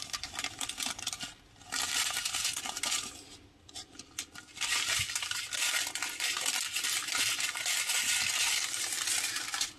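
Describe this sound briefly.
Strips of small plastic bags of resin diamond-painting drills crinkling and rustling as they are handled, the loose drills shifting and clicking inside.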